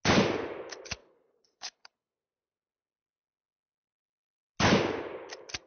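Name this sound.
rifle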